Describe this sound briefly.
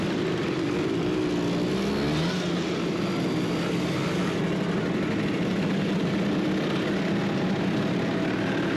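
A crowd of two-stroke scooter engines, vintage Vespa-style scooters in a slow column, running as they ride past in a loud, steady blend of exhausts.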